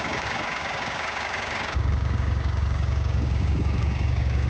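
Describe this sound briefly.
Yanmar 4JH3-DTZAY four-cylinder turbo diesel marine engine idling steadily.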